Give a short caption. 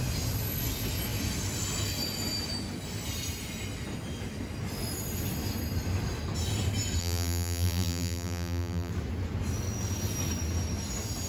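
Double-stack intermodal freight train's well cars rolling past: a steady heavy rumble of steel wheels on rail, with faint high-pitched wheel squeal coming and going.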